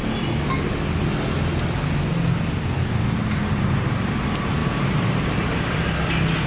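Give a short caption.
Steady low rumble of street traffic, engine hum rising and falling as vehicles pass.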